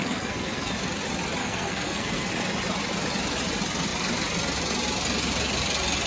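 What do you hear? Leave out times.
City street ambience: a steady hum of traffic, with vehicle engines running and idling.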